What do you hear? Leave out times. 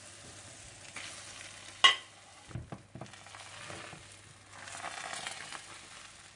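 Egg paratha sizzling as it fries in a pan.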